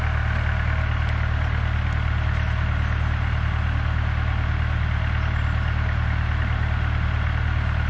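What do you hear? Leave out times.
Steady low motor hum, even throughout.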